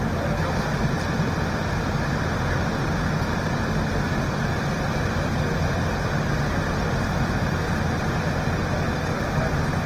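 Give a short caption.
Vehicle engines idling steadily, an even low rumble with no breaks.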